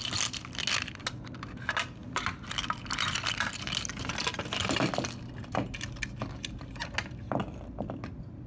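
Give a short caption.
A bunch of keys jangling while a key turns in the lock of a red plastic fire alarm pull station and its hinged front is opened and handled, with sharp clicks and rattles of the housing.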